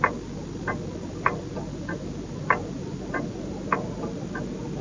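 Pendulum wall clock ticking faintly and evenly, a little under two ticks a second, the tick and the tock alternating stronger and weaker.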